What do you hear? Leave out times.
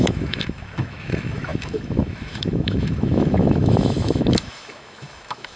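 Wind and sea around a small open boat.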